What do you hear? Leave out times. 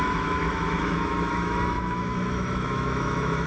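Onboard sound of a Locost club race car's engine running hard, its pitch stepping down and up several times as the driver works through the gears.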